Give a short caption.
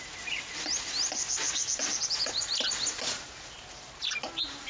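Male green peafowl displaying with its train raised.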